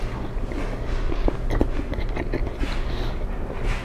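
A man chewing a bite of sous vide chuck roast dressed with demi-glace, with faint soft clicks, over a low steady hum.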